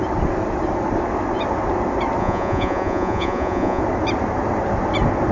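Low steady rumble of a distant Airbus A350-900 jet airliner on final approach. From about one and a half seconds in, a bird gives a string of short, high calls, about one every second or less.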